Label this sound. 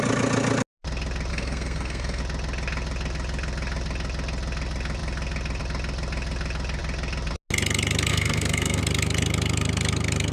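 engine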